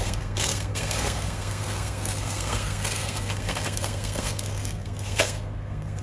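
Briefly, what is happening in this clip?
A hand trowel stirring and scraping a gritty potting mix of perlite, pumice and composted leaves in a plastic tub. It makes a continuous crunchy rustle with many small clicks and a few louder knocks, over a steady low hum.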